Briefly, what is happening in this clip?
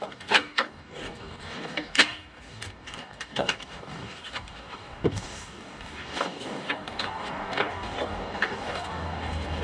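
Wrench and metal parts clanking in irregular knocks and clicks while the engine mount's block bolts are loosened and the mount is worked loose.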